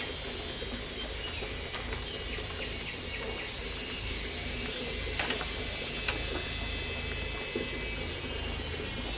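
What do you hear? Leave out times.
Insects chirping steadily, a high-pitched drone with short repeated trills, while a few sharp knocks and clicks of bamboo poles being handled sound now and then.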